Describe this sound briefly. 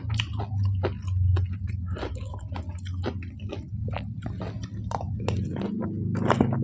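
Close-up eating sounds: wet chewing and crunching as rice noodles in curry are eaten with raw vegetables.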